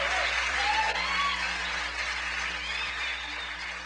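Audience applauding at the end of a live performance, the clapping slowly dying away.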